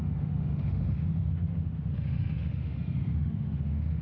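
A steady low outdoor rumble, without any other clear sound.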